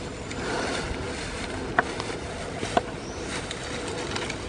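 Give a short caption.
Dry grass and twigs rustling and crackling underfoot and in the hands as dead branches are gathered from scrub.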